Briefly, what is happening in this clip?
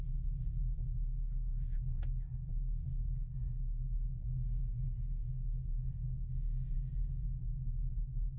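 Loud, steady low rumble inside a Miyajima Ropeway gondola cabin as it rides along the cable.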